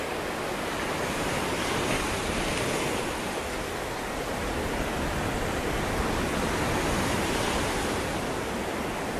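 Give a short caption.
Sea waves breaking against a rocky shore: a continuous rush of surf and spray that surges louder a few times.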